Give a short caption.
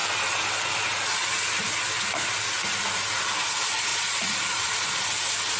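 Rice, minced meat and peas frying and sizzling in a hot nonstick pot while being stirred with a wooden spatula.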